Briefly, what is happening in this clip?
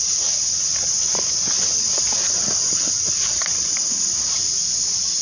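Steady, high-pitched drone of an insect chorus, with a few faint clicks.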